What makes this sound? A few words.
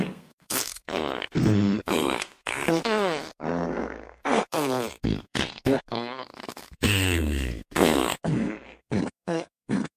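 fart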